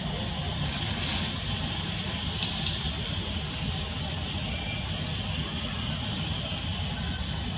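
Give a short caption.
Insects droning steadily in a high, unbroken tone over a low background rumble, with a few faint clicks.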